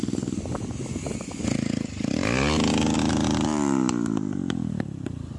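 Motorcycle engines running close by while riding. About one and a half seconds in, one is revved hard: its pitch climbs steeply, holds for about a second, then falls back.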